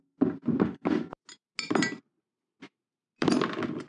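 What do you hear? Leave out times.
Metal parts of an old Record woodworking vise (screw, bars, jaws, small fittings) being set into a plastic tub of degreaser, clinking and clunking against each other and the tub in a string of short knocks. The knocks come in two busy clusters.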